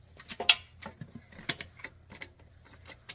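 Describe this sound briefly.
A series of sharp clicks and knocks, about half a dozen.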